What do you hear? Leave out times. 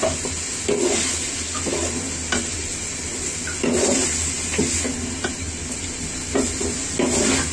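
Spiced chicken pieces sizzling in hot oil in an aluminium pan, with a steel spatula scraping and knocking against the pan at an irregular pace as the meat is stirred and browned (kosha) for curry.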